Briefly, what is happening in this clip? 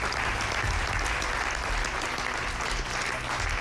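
Studio audience applauding: a dense, steady patter of many hands clapping.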